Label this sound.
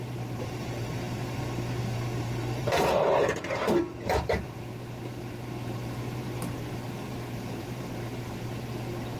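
log splitter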